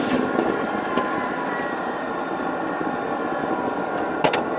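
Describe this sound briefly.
Train running along the track, heard from the driver's cab.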